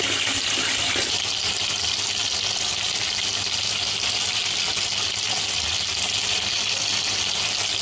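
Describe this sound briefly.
Hilsa fish steaks sizzling in hot oil in a frying pan.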